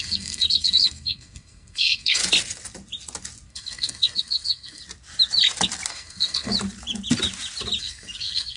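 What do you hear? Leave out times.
A group of three-week-old Easter Egger chicks peeping, with quick runs of short high chirps on and off and a few scattered light taps.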